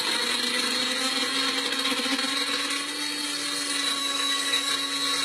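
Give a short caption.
Blendtec blender motor running with a Samsung Galaxy S7 Edge phone in the jar. It goes in three runs with short breaks between them: a brief burst.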